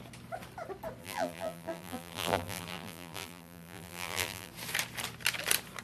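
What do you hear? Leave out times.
A litter of three-week-old puppies whimpering and squeaking in short, high bursts that come in clusters. Scattered clicks and rustles run among the calls.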